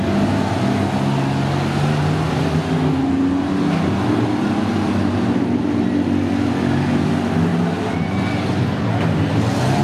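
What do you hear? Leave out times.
Several demolition-derby vans' engines running hard and revving, their pitch stepping up and down as the drivers accelerate and back off.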